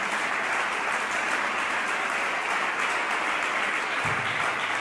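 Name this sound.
audience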